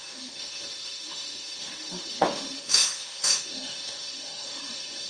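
Steady sizzle of catfish frying in hot oil. A little past halfway come three sharp clinks, the last two ringing like metal on crockery.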